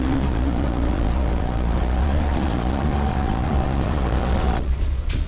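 Steady aircraft turbine noise on an airport apron, a dense rush with a steady whine, which cuts off abruptly a little under five seconds in. After that a much quieter enclosed walkway with a few footsteps.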